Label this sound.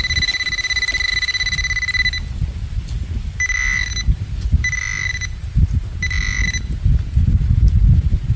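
metal detector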